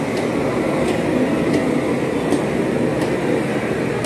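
Steady background din of a busy covered market, an even wash of noise without clear voices, with faint light clicks about every three-quarters of a second.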